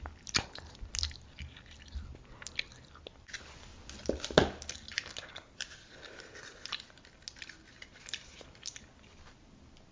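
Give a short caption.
Close-miked chewing and crunching of food.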